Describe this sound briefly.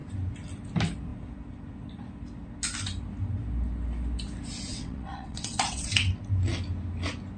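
A person chewing and crunching raw cucumber, with irregular sharp crunches between softer chewing.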